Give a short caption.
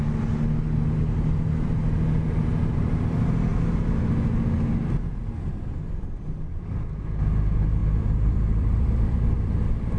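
Fuso self-loader truck's diesel engine running under way, heard from inside the cab.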